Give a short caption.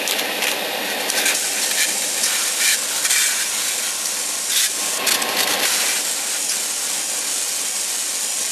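Airbrush spraying Alclad II lacquer chrome, its hiss coming and going in bursts over a steady mechanical hum from the air supply.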